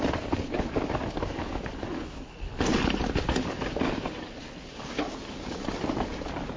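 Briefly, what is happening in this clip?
Mountain bike being ridden down a dirt jump trail: steady rumble of tyres on dirt and rattling from the bike, broken by irregular knocks and thuds as it lands jumps.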